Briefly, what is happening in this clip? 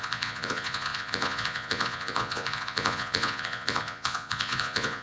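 Continuous fast typing on a RAMA M60-A mechanical keyboard with unlubed Holy Mint Panda tactile switches (Yok Mint Panda housings, Halo stems, 67 g Cherry MX gold-plated springs): a dense run of key clacks broken by a few brief pauses.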